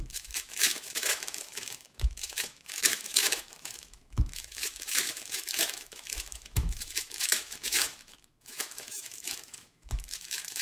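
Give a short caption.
Plastic wrappers and shrink-wrap on trading card packs and boxes crinkling and tearing as they are handled, in irregular bursts.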